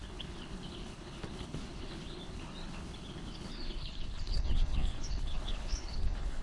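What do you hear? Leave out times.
Several songbirds singing, with rapid high trills and chirps.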